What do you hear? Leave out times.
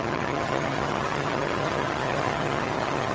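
Steady, loud rushing noise of airflow and engines inside the cockpit of an RC-135 in flight, with a faint steady tone running through it.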